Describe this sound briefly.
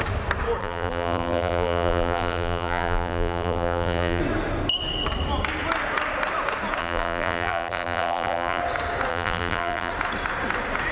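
Basketball game sounds echoing in a large gym: a ball bouncing on the hardwood floor, with players' and spectators' voices and short high squeaks mixed in.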